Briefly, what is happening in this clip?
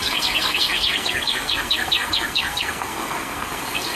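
Steady rush of flowing water with birds calling over it: short runs of four quick high notes a few times.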